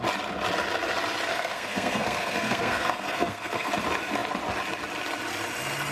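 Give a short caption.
Countertop blender running at speed, grinding dry Hot Cheetos into a coarse powder.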